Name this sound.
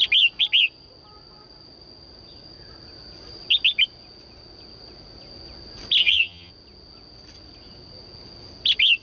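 bulbul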